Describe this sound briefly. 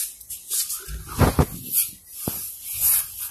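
Scattered rustles and light knocks of a phone being handled and swung around.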